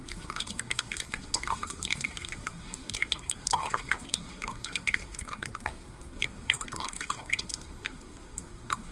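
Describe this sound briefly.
Water trickling gently from a dragon-shaped spout into a shrine's chōzuya purification basin.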